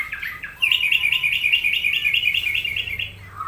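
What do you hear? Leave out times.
Birds calling.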